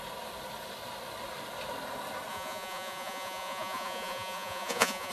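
Steady hiss and hum from an aluminium rice steamer pot on its burner, then a few sharp metallic clanks about four and a half seconds in as the aluminium lid is handled, the clanks being the loudest part.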